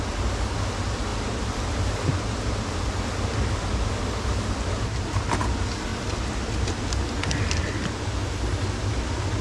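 Steady rushing of a mountain stream running over rocks. A few light clicks and taps come through about halfway in and again a little later.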